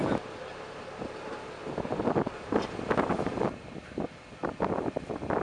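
Vehicle engine idling steadily, with wind rumbling on the microphone and voices talking in short bursts from about one and a half seconds in.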